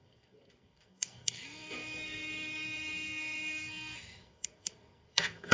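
Small battery-powered DC motor with a pencil fixed to its shaft, whirring for about three seconds: its pitch rises as it spins up and drops as it runs down. A couple of clicks come just before it starts, and a few light knocks follow.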